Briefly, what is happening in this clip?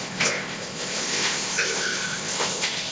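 Automatic 50 kg urea bagging machine running: a steady hum under repeated sharp hisses of compressed air from its pneumatic actuators.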